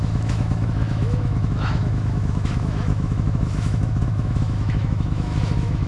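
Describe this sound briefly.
Snowmobile engine running steadily at a constant speed.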